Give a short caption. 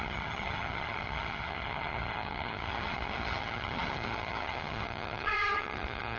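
ЭП2Д electric multiple unit approaching and passing at speed.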